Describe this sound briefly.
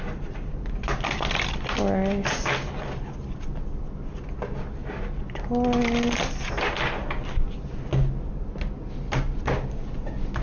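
A deck of oracle cards being shuffled by hand.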